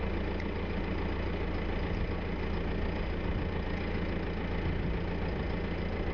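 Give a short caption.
Diesel engine of a John Deere tractor running steadily close by while its front loader lifts a hanging load.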